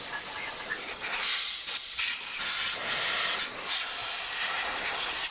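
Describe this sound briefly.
Water jet from a washing lance hissing against a TVS Wego scooter's wheel and engine.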